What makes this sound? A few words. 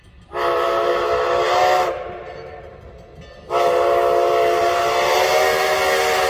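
steam locomotive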